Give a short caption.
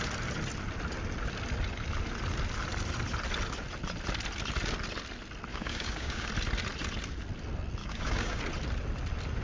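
Steady rushing wind buffeting the microphone of a mountain bike's action camera at speed, mixed with tyres rolling over dry, loose dirt. The rush dips briefly a few times.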